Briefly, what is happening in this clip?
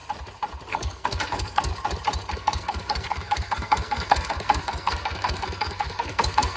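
Fieldmarshal Lister single-cylinder diesel engine running after a belt start, a fast steady chugging beat.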